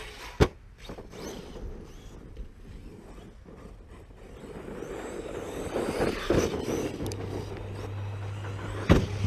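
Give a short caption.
Arrma Notorious 6S brushless electric RC stunt truck running over rough dirt, its motor whining up and down with the throttle. About five sharp knocks are heard as it lands jumps, and a falling whine follows the two biggest knocks.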